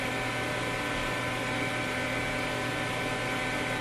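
Steady background hum and hiss of the recording, with several faint steady tones over it: room tone with electrical hum.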